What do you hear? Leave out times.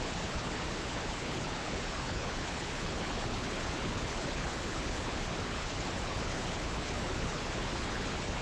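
Steady loud static hiss from the empty audio channel of an analog FPV video link, with no motor or other sound standing out.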